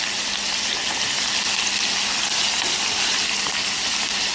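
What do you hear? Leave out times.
Diced onions frying in hot oil in a pot.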